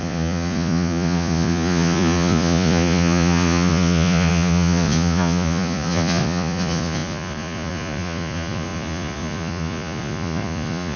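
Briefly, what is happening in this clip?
Diesel engines of a Kobelco SK200 excavator and a small dump truck running steadily as the soil-loaded truck drives off.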